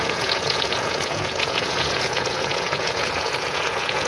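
Vegetable stew simmering and sizzling in a cast-iron potjie pot over a wood fire: a steady hiss dotted with many small pops and crackles.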